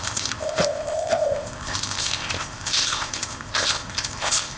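Close-up crunching and chewing of crisp raw food from a spicy raw-shrimp salad with fresh vegetables: a run of irregular crunchy bites. A brief hummed "mm" comes about half a second in.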